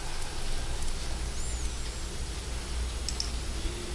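A steady low hum with a couple of small sharp clicks about three seconds in.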